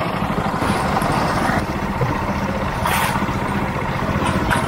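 Small outboard motor running steadily at trolling speed, pushing a wooden boat, a low even pulsing drone. A short burst of hiss about three seconds in.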